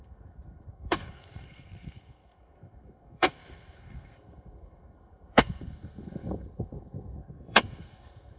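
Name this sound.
Roman candle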